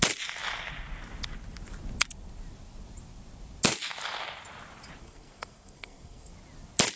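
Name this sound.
pistol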